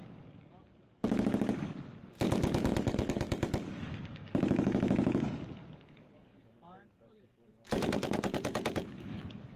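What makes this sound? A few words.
machine gun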